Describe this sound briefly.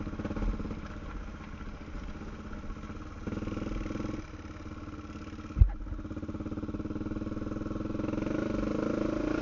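2005 Honda 400EX ATV's single-cylinder four-stroke engine running under way.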